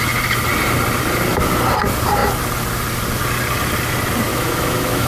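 A Suzuki Gixxer motorcycle's single-cylinder engine running steadily at low speed. Two sharp knocks come about one and a half seconds in, the second the louder.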